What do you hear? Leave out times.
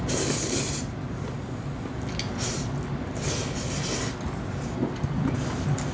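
A person slurping spicy cold mixed noodles off chopsticks.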